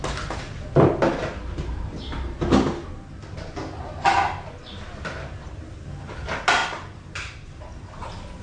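Several separate knocks and clatters of a plastic bucket and washing gear being handled and set down on wet tiles while a dirt bike is washed, the loudest about a second in and again about six and a half seconds in.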